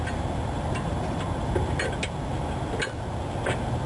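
1997 Toyota Camry rear disc brake pad being pushed into its caliper bracket, its steel backing plate clicking against the bracket and its metal clips: several sharp, irregular clicks over a steady low hum.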